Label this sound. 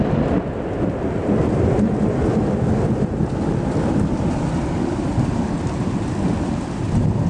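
thunder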